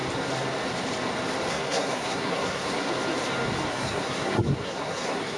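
Steady machinery hum and rushing noise of a subway car maintenance shop, with a brief low thump about four and a half seconds in.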